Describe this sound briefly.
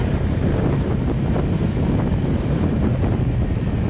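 Quad bike (ATV) engine running steadily while riding, with wind buffeting the microphone.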